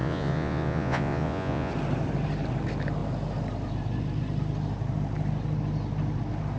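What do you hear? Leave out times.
Steady low hum of a running machine.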